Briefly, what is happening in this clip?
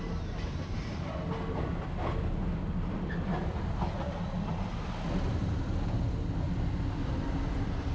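Passenger train carriage rolling over the tracks as it leaves the station.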